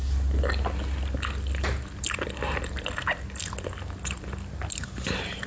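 Close-miked chewing and small mouth clicks as a spoonful of gelatin dessert is eaten off a plastic spoon.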